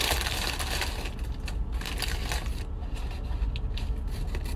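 Paper biscuit wrapper crinkling as it is opened and handled, densest in the first second or so, then fainter scattered rustles and clicks.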